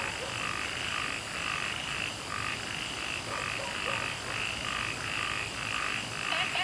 茅埔坑溪生態公園, 埔里鎮桃米里 - Frogs chirping
Frogs chirping, Dogs barking, in the Wetland Park
Zoom H2n MS+XY
Puli Township, 桃米巷11-3號, 10 August 2015